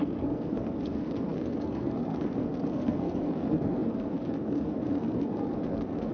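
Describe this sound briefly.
Steady road noise inside a car's cabin as it drives on a wet road in rain: tyres on the wet surface and the engine, with a few light ticks.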